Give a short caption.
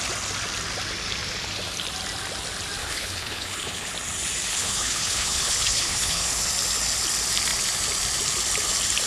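A steady rushing noise like running water.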